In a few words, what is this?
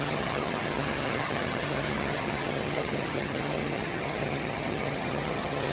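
ocean surf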